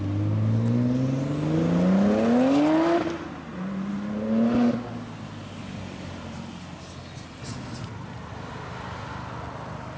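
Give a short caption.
Tuned Audi S4's 2.7-litre twin-turbo V6 accelerating hard, its engine note climbing steeply through the revs and dropping sharply at each upshift.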